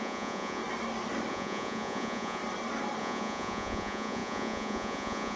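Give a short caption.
A steady, even rushing noise with a low mechanical hum, unchanging throughout.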